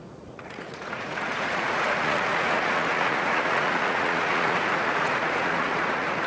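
A single sharp knock, then a tennis crowd applauding, building about half a second in and holding strong for several seconds before easing slightly near the end.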